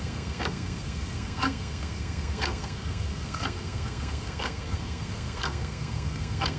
Sound effects > Objects / House appliances
Wall clock ticking. Simple enough.